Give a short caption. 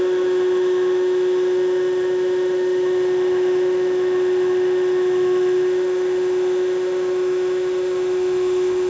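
CNC wood lathe turning a wooden spindle, its cutter shaving the wood with a loud, steady whine at one pitch.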